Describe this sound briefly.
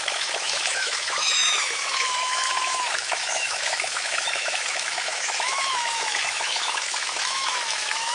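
Water trickling steadily.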